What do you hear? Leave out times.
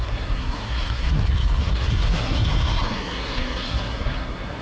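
Thunder rolling.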